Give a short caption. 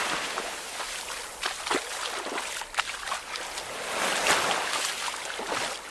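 Ocean surf: waves washing in and drawing back.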